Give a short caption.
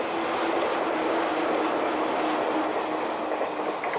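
JR 115 series electric train approaching and passing on a curve: the running noise builds.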